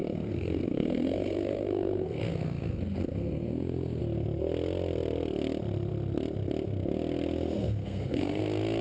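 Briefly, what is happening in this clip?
Pit bike's small engine revving up and easing off over and over as the rider works the throttle.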